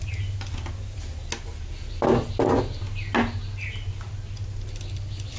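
A screwdriver and a plastic switch box being handled on a wooden table: three sharp knocks within about a second, a little over one and a half seconds in, among a few faint ticks, over a low steady hum.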